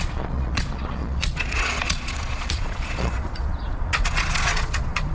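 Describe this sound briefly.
Loader engine running steadily while its bucket spreads and levels stone, the stone crunching and scraping in several stretches.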